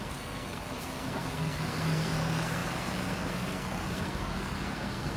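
Truck-mounted aerial work platform running, its engine and hydraulics giving a steady hum as the boom moves the basket; the hum grows stronger about a second in.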